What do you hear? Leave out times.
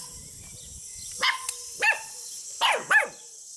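Puppy yapping.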